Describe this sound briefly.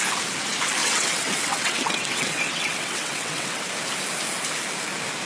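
Steady hiss of heavy rain and running floodwater.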